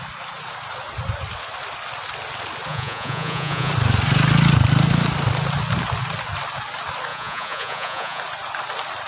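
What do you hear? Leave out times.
Steady hiss of rain falling, recorded while riding a bicycle along a wet, muddy path.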